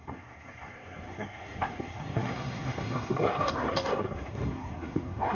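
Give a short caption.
Double Fairlie narrow-gauge steam locomotive moving slowly past at close range.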